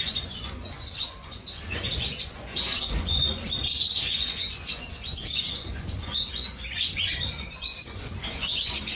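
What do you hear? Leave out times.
Caged finches chirping and twittering: many short, high calls one after another, with no let-up.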